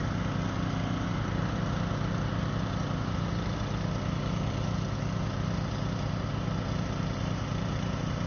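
Small gasoline engine running steadily at a constant speed.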